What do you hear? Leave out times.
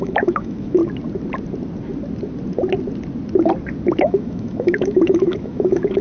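Underwater ambience: a steady low wash of water with irregular bubbling pops and gurgles.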